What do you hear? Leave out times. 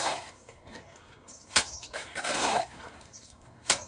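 Irregular sharp knocks and clicks mixed with short scraping noises, from hand work with cement and plastering tools.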